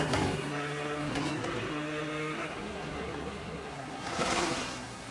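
Storm sound mix of heavy rain and wind under sustained low droning tones, with a louder rushing surge about four and a half seconds in.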